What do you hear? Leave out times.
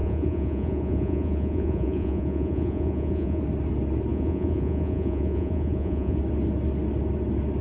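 Steady low background rumble at an even level.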